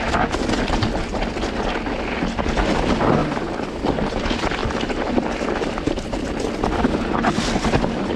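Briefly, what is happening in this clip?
Mountain bike riding over a rough, stony trail: a steady rush of wind and tyre noise with frequent small knocks and rattles from the bike.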